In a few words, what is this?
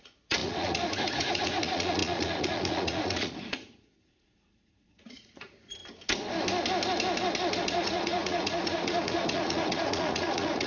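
tractor starter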